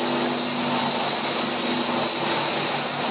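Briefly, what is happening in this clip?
Monolayer blown film extrusion line running: steady machine noise with a constant high-pitched whine.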